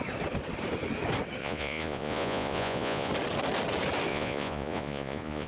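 Loud, steady rush of wind over the microphone mixed with the rumble and clatter of the X2 4th-dimension roller coaster train running at speed on its steel track.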